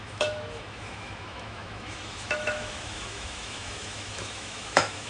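Metal utensils and bowls clinking now and then: a ringing clink about half a second in, two quick ringing clinks a couple of seconds later, and a loud sharp knock about a second before the end followed by two lighter taps.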